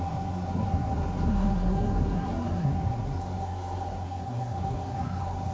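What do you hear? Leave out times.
Steady low hum with a few faint, unchanging whining tones above it.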